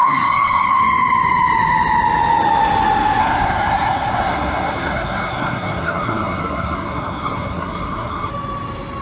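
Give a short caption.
Fire engine's Federal Q2B mechanical siren.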